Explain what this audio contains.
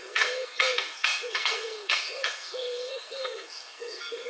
Sound effects > Other mechanisms, engines, machines
Someone shaping stone in a rural area of Wales